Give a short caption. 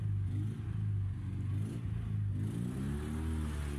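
Fiat 126's 650 cc air-cooled two-cylinder engine running close by, its pitch rising and falling repeatedly as it is revved and the car pulls away.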